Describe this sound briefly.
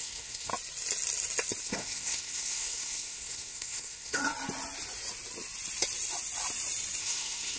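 A ladle scraping and tapping inside a metal cooking pot as cooked greens are stirred and scooped, in scattered clicks over a steady high sizzling hiss from the hot food.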